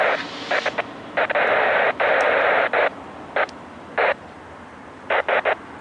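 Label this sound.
radio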